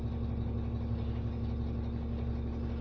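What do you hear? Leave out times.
A New Flyer D40LF diesel transit bus engine idling steadily, heard from inside the cabin.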